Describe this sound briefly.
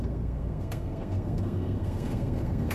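Cabin noise of an ex-JNR express electric train: a steady low running rumble with scattered clicks.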